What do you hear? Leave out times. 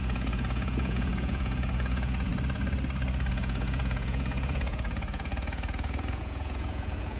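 New Holland 3630 tractor's diesel engine running.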